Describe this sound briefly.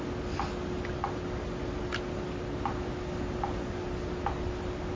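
Chalk tapping and scratching on a chalkboard as a word is written out.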